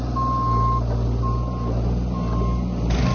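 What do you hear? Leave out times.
Bobcat mini excavator's diesel engine running steadily while its arm and thumb hold a log over a sawmill bed.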